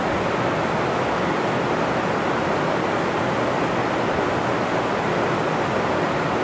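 Steady, even rushing noise with no distinct events, unchanging throughout.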